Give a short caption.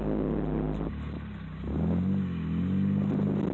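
Vehicle engine heard from inside the cab, its revs rising and falling several times as it is driven along a rough, snowy dirt track, over steady road and tyre noise.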